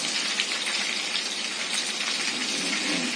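Prawns frying in hot oil in a pan: a steady sizzle with fine crackling.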